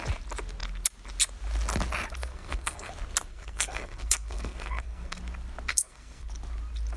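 Newborn puppy's mouth smacking and sucking at a milk-feeding syringe: irregular wet clicks and smacks over a low rumble of handling.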